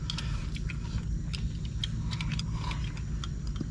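Tableware clicking and clinking lightly and irregularly during a meal, over a steady low hum.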